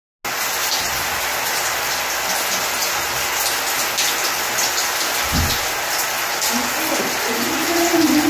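Handheld shower spraying water steadily onto hair and tile, starting abruptly about half a second in.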